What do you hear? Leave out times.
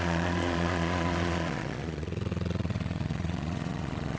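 Quad ATV engine running under load, heard from on board, its engine note shifting several times as the rider changes speed and gears climbing a rough dirt trail.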